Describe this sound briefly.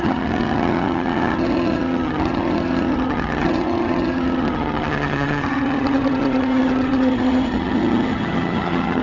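Sport motorcycle engine at track speed, revving up through the gears with its pitch dropping sharply at each upshift.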